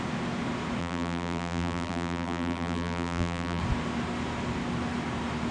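Steady mechanical hum of engine-driven equipment running, with a constant low tone over a broad rush of noise. A few brief low thumps come through around the middle.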